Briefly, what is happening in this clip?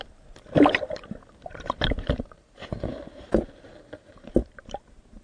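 River water sloshing and splashing around a waterproof camera as it is dipped under the surface beside a hand-held fish.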